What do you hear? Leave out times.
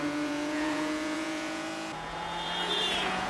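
BMW E34 sedan's engine revving hard under acceleration.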